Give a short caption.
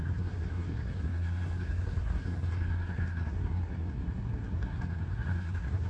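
Off-road vehicle engine running at a steady low drone.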